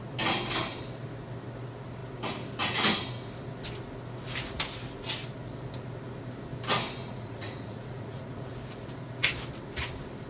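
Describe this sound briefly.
Light clicks and plastic rustles of small packaged cards being hung on the hooks of a metal gridwall display, about ten of them.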